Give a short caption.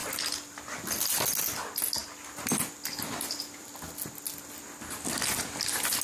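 A dog shaking and chewing a plush Mr. Bill toy.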